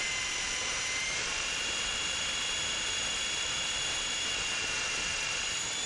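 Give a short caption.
Radio-controlled helicopter in flight, heard from its onboard camera: a steady high whine from its motor and rotors, with several pitches at once over a constant rush of air.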